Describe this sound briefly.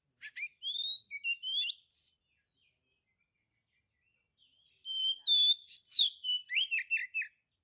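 Oriental magpie-robin (kacer) singing.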